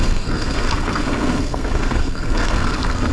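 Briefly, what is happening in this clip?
Mountain bike rolling fast down a dirt singletrack: the tyres rush over the packed dirt and leaves under a steady low rumble, with frequent short rattles and knocks from the bike over bumps.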